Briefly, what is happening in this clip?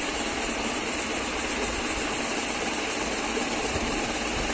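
Green wax crayon scribbling on paper in quick back-and-forth strokes, a steady scratching.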